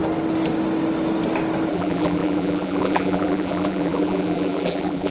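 CRU 2500B briquette press running, a steady machine hum with a constant low tone, with about six short sharp clicks scattered through it.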